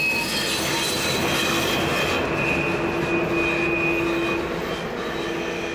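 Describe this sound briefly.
Railjet passenger train running through a tight curve, its wheels squealing on the rails in several high steady tones over the rumble of the wheels.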